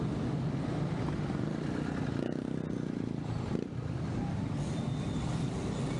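Road traffic engines running close by, a steady low drone.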